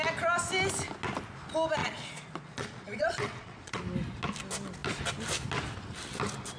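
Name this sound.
basketball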